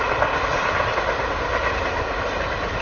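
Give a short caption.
Diesel locomotive hauling a passenger train past at a distance: a steady pitched engine drone over a low rumble, with a light clatter of wheels on rail joints.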